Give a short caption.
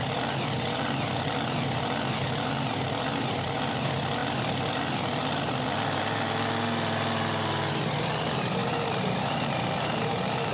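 Supercharged engine of a mini unlimited pulling tractor idling steadily.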